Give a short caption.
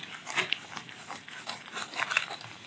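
Eraser being wiped across a whiteboard: faint, irregular scrubbing strokes.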